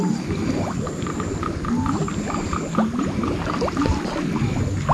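Shallow muddy water sloshing and gurgling around someone wading, with bubbly rising plops. A quick, evenly spaced run of short high chirps comes in about one and a half seconds in and stops near three seconds.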